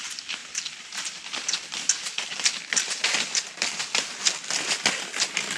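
Cross-country skis scraping and crunching over an icy, crusted trail as a skier glides past, a quick irregular patter of crackles and scrapes that grows louder in the middle as the skier comes closest.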